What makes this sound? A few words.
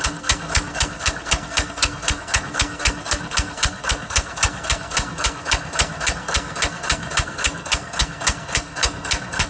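stationary engine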